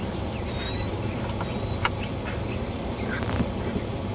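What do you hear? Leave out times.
Outdoor rural ambience: a bird calling over and over in short hooked chirps.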